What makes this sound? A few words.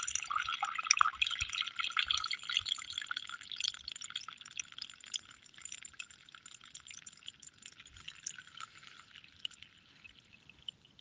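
water flow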